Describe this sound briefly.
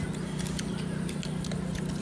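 Green star fruit being picked from a plastic basket, bitten and chewed: scattered sharp clicks and crunches over a steady low hum.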